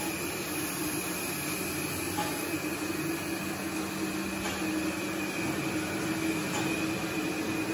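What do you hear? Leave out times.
Soft drink bottling line running: bottle conveyor, its geared drive motor and the filling machine. It makes a steady mechanical hum with a thin high whine over it.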